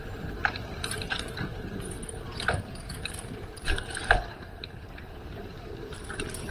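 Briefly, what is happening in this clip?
Bicycle in motion: irregular mechanical clicking and rattling over a steady low rumble.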